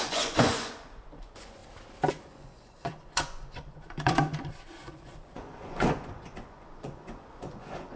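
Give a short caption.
Wooden shelving knocking as it is handled.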